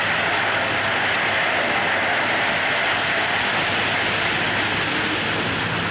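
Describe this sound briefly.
Radio-controlled MAN TGS dump truck tipping its load.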